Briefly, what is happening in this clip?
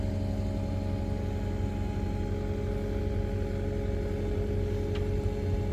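Skid steer loader's engine running steadily.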